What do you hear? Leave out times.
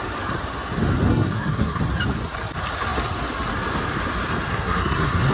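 Car driving along a road: steady engine and tyre rumble heard from inside the car.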